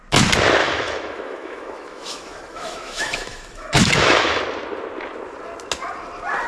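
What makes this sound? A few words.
shotgun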